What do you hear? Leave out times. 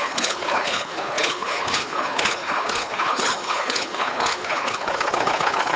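Mechanical power hammer pounding a red-hot iron bar in rapid, repeated blows. The rhythm slackens briefly a few times.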